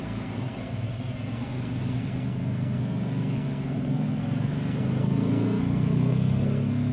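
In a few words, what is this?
vehicle engine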